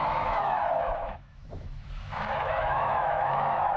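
Full-size SUV stuck in soft sand, its engine revved in reverse while the rear wheels spin without grip, throwing sand. It comes in two surges, each rising and falling, with a pause of about a second between them: the tires are not catching on the traction boards.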